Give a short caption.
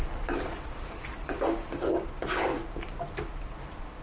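Wooden spatula stirring beef and onions through a thick soy sauce gravy in a wok, in several irregular scraping strokes.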